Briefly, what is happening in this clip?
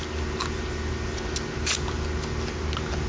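A crisp tortilla chip is bitten and chewed.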